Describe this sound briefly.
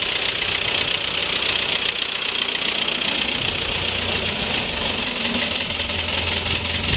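Fordson Super Major tractor's four-cylinder diesel engine running with a fast, even knocking beat as the tractor drives off.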